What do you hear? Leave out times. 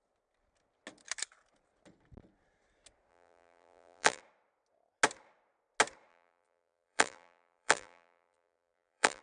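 An AR-15-style carbine is fired from inside a vehicle's cab.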